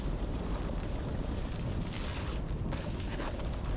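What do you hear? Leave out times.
Wind rushing over the microphone of a point-of-view camera while snowboarding downhill, a steady low rumble throughout.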